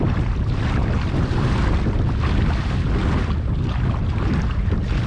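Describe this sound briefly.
Wind buffeting the microphone over water sloshing and splashing against a kayak's hull on a choppy sea, as a steady rushing noise.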